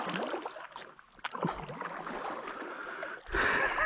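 Kayak paddle strokes: water splashing and trickling off the blade and lapping at the hull. About three and a half seconds in comes a louder rush with a low rumble.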